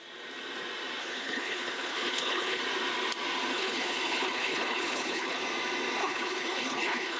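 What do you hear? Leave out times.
Two clicks.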